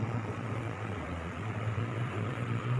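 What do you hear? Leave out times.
A steady low mechanical hum under a constant whooshing noise.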